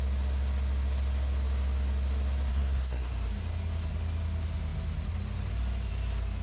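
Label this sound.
welding arc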